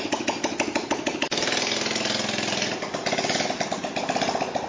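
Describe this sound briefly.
A 110cc single-cylinder four-stroke motorbike engine in a homemade three-wheeler runs and revs as the trike is ridden, its note rising and falling.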